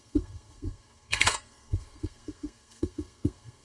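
Computer keyboard and mouse being worked: about a dozen soft, irregular taps, with one sharper click about one and a half seconds in.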